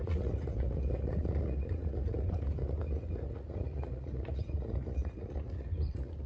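Wheels of a large suitcase rolling over rough asphalt: a steady low rumble with many small clicks and knocks.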